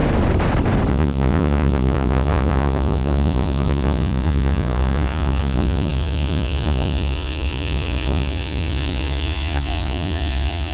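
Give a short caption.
Wind buffeting the microphone of a bike-mounted camera on a road bike at speed, with tyre and road noise as a dense steady rumble.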